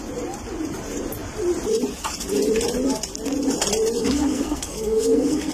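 Several domestic pigeons cooing, their low coos overlapping, growing fuller about one and a half seconds in.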